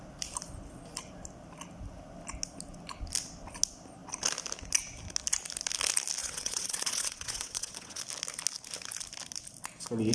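Close-up chewing of a soft filled bread bun, with small wet mouth clicks throughout, and the bun's plastic wrapper crinkling in the hand.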